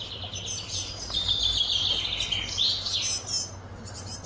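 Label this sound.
bird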